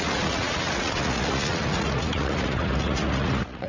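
Antares 230 rocket's first stage, two RD-181 kerosene-oxygen engines, at liftoff: a loud, crackling roar that cuts off suddenly about three and a half seconds in.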